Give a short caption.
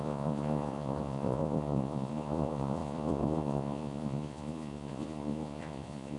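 Thunder rolling and rumbling almost without pause.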